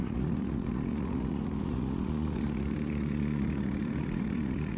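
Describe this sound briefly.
Racing kart engine heard onboard at racing speed, a steady buzzing note whose pitch rises and falls a little with the throttle through the corners.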